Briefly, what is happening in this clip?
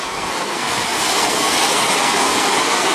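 Sea waves breaking on rocks.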